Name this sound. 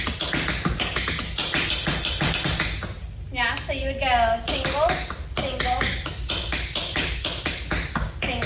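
tap shoes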